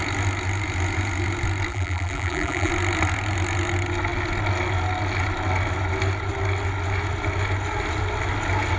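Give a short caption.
Steady wind rumble on a bicycle-mounted action camera's microphone while riding, mixed with tyre noise on asphalt.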